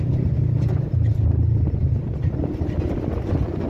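Polaris RZR side-by-side driving along a dirt trail, its engine running with a low drone that wavers unevenly in level.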